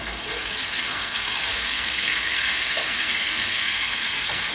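Sliced onions sizzling steadily as they fry in oil in a pot, stirred with a metal spoon that clicks against the pot a couple of times.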